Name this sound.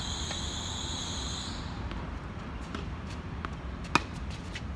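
tennis racket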